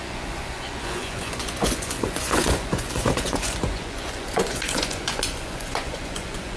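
Handling noise from fingers gripping and shifting a smartphone over a glass tabletop: a string of irregular small clicks, taps and rustles, loudest about two and a half seconds in, over a faint steady hiss.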